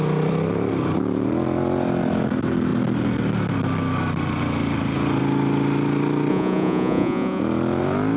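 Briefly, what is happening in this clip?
KTM 1190 Adventure R's V-twin engine under hard, full throttle.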